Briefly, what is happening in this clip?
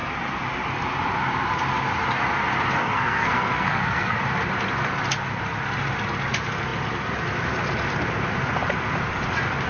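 A machine running steadily with a constant low hum, with a few faint clicks.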